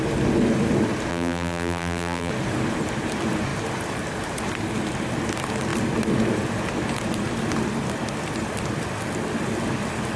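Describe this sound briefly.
Steady hiss of wet snow falling.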